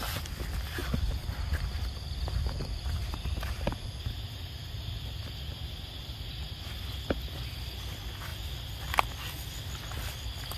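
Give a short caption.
Outdoor ambience: a steady high-pitched insect chorus over a low rumble, broken by scattered sharp clicks and snaps.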